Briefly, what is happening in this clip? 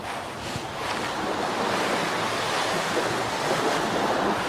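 Small sea waves washing onto a sandy beach: a steady hiss that swells and eases as the waves come in.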